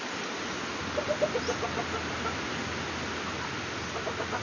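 A chicken clucking in quick runs of short notes, once about a second in and again near the end.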